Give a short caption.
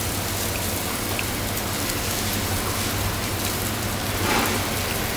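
Steady kitchen background noise: an even hiss over a constant low hum, with a couple of faint soft taps.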